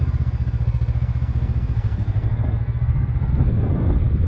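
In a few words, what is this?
motorcycle engine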